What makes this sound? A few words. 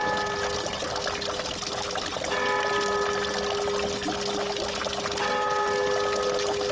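church bell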